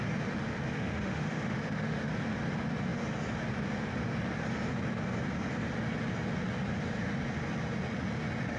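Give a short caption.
Steady low rumbling background noise, even and unbroken, with a few faint soft ticks now and then.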